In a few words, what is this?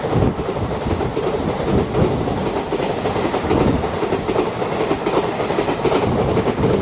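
passing train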